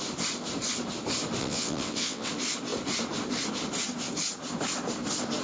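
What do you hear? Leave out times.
S&DJR 7F 2-8-0 steam locomotive working hard at the head of its train, its exhaust beating in a steady, rapid rhythm. It is heard from an open carriage window over the running noise of the coaches on the rails.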